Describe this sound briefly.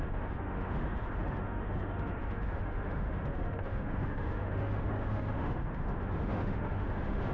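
Motor scooter on the move: wind buffeting the microphone and road noise, with the small engine a steady low drone underneath.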